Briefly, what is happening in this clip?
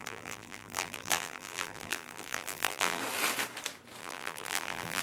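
Christmas wrapping paper rustling and crinkling as a large flat gift is unwrapped.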